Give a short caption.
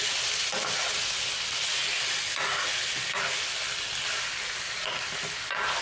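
Pork chops sizzling in a hot nonstick frying pan with onion and garlic. A wooden spatula scrapes and knocks against the pan at irregular intervals as the chops are stirred and turned.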